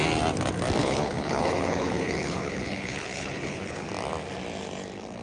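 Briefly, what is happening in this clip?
A pack of 250 outlaw kart engines racing on a dirt oval, a loud, dense mix of many engines at speed.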